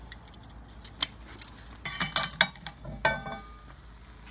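Metal clinking and rattling as the lid of a cast-iron Dutch oven is lifted off on a kamado grill, with a louder clang that rings briefly just after three seconds in.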